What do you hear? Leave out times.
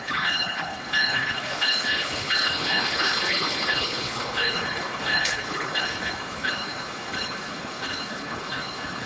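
Amtrak passenger train hauled by an ACS-64 electric locomotive passing close by, a steady rush of wheel and running noise with a burst of high hiss as the locomotive goes past.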